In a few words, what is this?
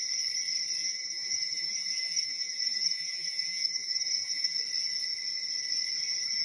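altar bell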